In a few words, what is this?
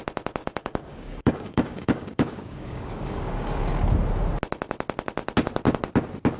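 naval gun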